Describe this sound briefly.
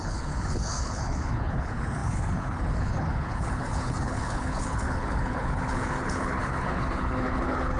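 McDonnell Douglas MD-83 airliner's rear-mounted Pratt & Whitney JT8D turbofans running loud and steady as the jet rolls out on the runway after landing.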